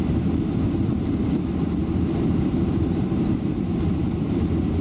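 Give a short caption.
Steady cabin noise of a Boeing 747-400 in descent, heard from a window seat over the wing: a deep, even rush of engines and airflow past the extended flaps.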